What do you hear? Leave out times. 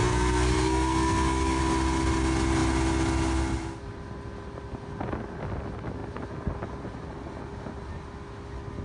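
Motorboat engine running at speed, with wind rushing on the microphone.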